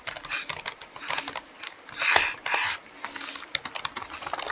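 Typing on a computer keyboard: quick, irregular runs of key clicks, with a denser flurry a little past the middle.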